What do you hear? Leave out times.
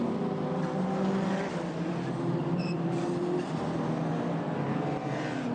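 Several racing cars' engines at high revs at once, Nissan S13 and R32 Skyline among them, their pitches climbing and dropping with throttle and gear changes as they lap the circuit. It runs without a break.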